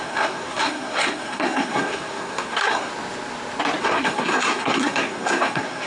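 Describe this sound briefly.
Scattered light clicks and taps of handling: a red 3D-printed plastic gauge being fitted against the metal jaws of a four-jaw lathe chuck, with tools picked up and set down. Single sharp clicks come at irregular intervals.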